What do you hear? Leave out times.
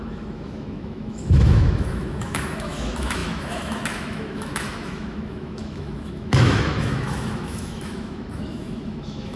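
Table tennis ball ticking on the table and rackets during serve and rally, the clicks echoing in a large hall.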